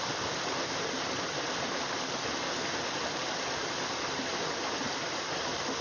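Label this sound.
water outflow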